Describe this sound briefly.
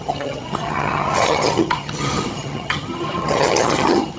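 Close-miked eating sounds: soup sipped from a plastic bowl held to the mouth, with chewing and small clicks.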